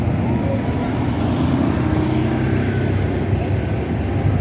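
Engine of a double-decker bus running as it pulls away along the road, with steady street traffic noise around it.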